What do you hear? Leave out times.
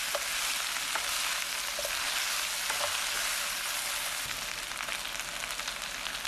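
Gnocchi, sliced chorizo and peppers sizzling in hot oil in a stainless steel frying pan while a wooden spoon stirs them, with small taps and scrapes of the spoon against the pan.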